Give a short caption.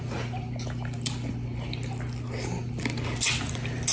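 Close-up eating sounds.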